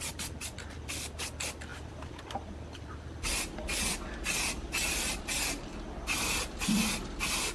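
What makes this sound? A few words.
spray can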